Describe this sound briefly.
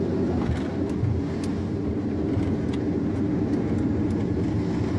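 Aircraft engine and airframe noise heard inside the cockpit as the plane rolls down the runway after landing: a loud, steady deep rumble.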